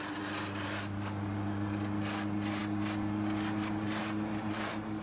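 Peugeot World Rally Car's turbocharged four-cylinder engine running at a steady, unchanging note as the car drives close by. The note cuts off suddenly about five seconds in.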